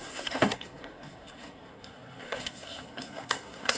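Scissors cutting through a cardboard toy box, with a few separate sharp snips among the rustle of the box being handled.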